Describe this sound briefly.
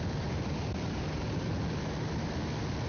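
Steady, loud wind rush on the microphone of a vehicle travelling along a road, mixed with the vehicle's running noise.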